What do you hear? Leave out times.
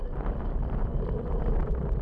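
Riding noise of a cyclocross bike rolling along a paved path, picked up by a handlebar-front camera: a steady low rumble of tyres and wind, with a hum that wavers slightly in pitch and occasional small rattles and clicks.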